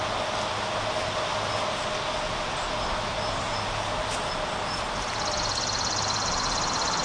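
Outdoor rural ambience: a steady background hiss, joined about two-thirds of the way in by a high, rapidly pulsing insect buzz.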